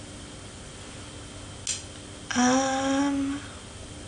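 A woman humming one short, slightly rising note for about a second, just after a single sharp click.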